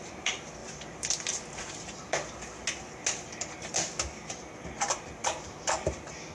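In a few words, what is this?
slime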